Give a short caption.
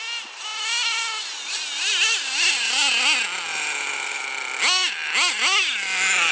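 HPI F4.6 two-stroke nitro engine in a radio-controlled Traxxas T-Maxx monster truck, revving up and down as the truck drives, growing louder as it comes closer.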